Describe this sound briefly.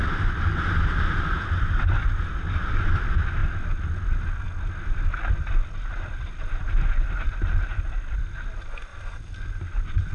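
Downhill mountain bike descending a rough dirt singletrack, heard from a helmet-mounted action camera: constant wind rumble on the microphone with tyre rumble and frequent sharp knocks and rattles from the bike over bumps and drops.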